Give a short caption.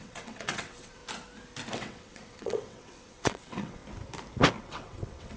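Kittens scrambling and play-fighting on a carpeted cat tree and floor: irregular scuffs, scrabbles and soft knocks.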